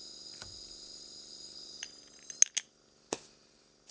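Nebulizing aromatherapy diffuser's small air pump running on its low setting: a steady hum with a hiss of air. About two and a half seconds in come a few sharp knocks as the microphone is moved, and the hum is fainter after them.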